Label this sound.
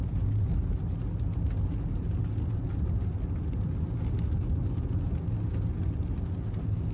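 car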